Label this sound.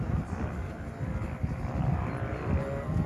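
horse hooves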